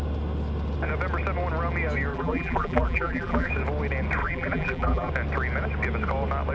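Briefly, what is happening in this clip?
Cessna 182's piston engine and propeller running steadily at taxi power, heard inside the cabin.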